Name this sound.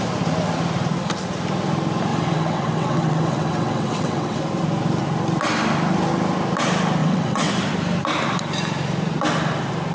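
knocking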